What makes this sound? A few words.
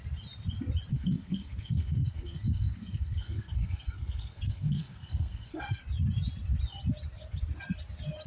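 bird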